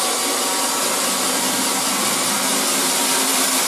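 Robot vacuum cleaner running, a steady whirring noise with a faint low hum.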